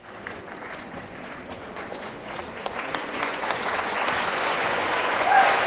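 Audience applauding, starting out of silence and growing steadily louder.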